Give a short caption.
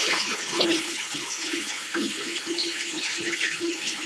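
Water rushing loudly in a bathroom, as from a toilet flush or a running tap.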